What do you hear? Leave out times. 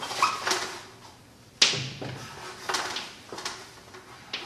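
Irregular knocks and clunks as a mosquito screen's roller box is handled and pressed up against the top of a frame, with steps on a stepladder.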